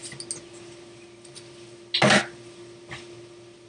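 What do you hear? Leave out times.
Kitchen containers and utensils being handled.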